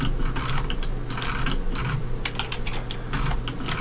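Computer keyboard keys being tapped in quick, irregular clicks while Blender shortcuts are entered, over a low steady hum.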